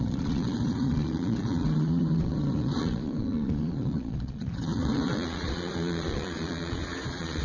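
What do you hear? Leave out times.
Immersion blender running continuously in a tall plastic beaker, blending cottage cheese and eggs into a smooth batter; the motor note wavers up and down as the load on the blade changes.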